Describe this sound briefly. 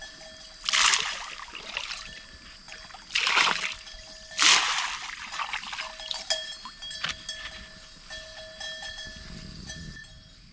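Three splashes of rice-noodle bait thrown into a pond.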